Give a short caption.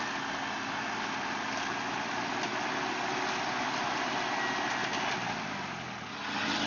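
Off-road 4x4 vehicle engine running steadily, with scattered clicks and knocks.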